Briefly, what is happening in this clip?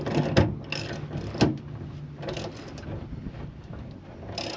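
Socket wrench winding up the winch of a Fiat Ducato underslung spare wheel carrier, with clicking from the wrench and winch and irregular knocks as the wheel is drawn up under the chassis.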